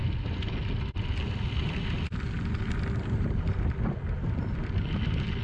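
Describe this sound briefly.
Wind buffeting the microphone of a camera on a moving bicycle, over the steady rumble of tyres rolling on a crushed limestone trail.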